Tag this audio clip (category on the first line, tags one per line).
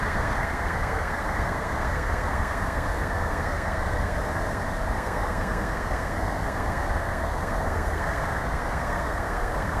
Soundscapes > Nature
natural-soundscape
meadow
field-recording
raspberry-pi
alice-holt-forest
phenological-recording
nature
soundscape